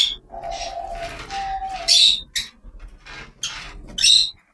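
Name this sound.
lovebird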